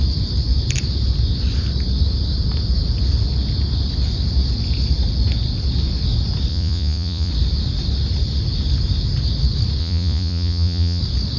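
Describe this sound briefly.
Steady insect chorus, a continuous high-pitched chirring, over a low rumble.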